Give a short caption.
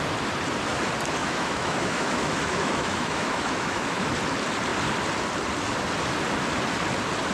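Rushing river water: the steady, even wash of the fast-flowing upper Jordan River.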